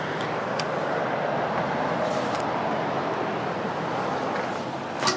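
Steady road-traffic noise that swells and eases off like a vehicle going by, with a light click about half a second in and a knock near the end.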